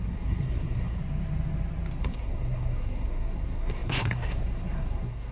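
Car engine running steadily at low speed, with one short sharp click about three and a half seconds in.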